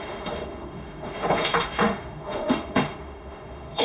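Cookware being shifted in a kitchen cabinet: a few scattered knocks and clatters, then near the end a sudden loud metallic clang that rings on and slowly dies away, metal pots or lids striking each other.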